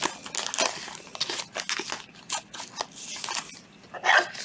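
Trading cards being handled in gloved hands: irregular rustling, sliding and light clicking as cards are moved through the stack, with brief crinkles.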